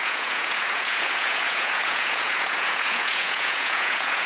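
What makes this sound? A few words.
applause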